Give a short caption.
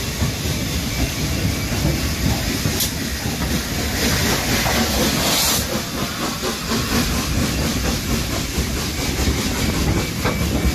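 Peppercorn A1 Pacific steam locomotive 60163 Tornado approaching and passing close by, its regular exhaust beats and steam hiss growing louder.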